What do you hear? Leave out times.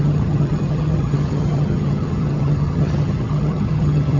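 Steady low mechanical hum and rumble of background noise, even in level throughout, with no speech.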